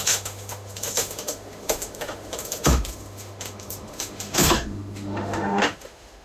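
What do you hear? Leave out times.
Screw-driven actuator's electric motor running with a steady hum as it drags a screwdriver through a motor stator's copper windings, with a series of sharp cracks and snaps as the windings strain and pull free.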